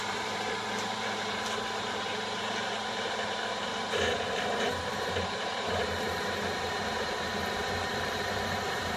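Mill-drill running at its slowest speed, 75 rpm, a steady motor and drive whine; about three and a half seconds in, a 26 mm annular cutter starts cutting into steel plate and the sound turns rougher and uneven.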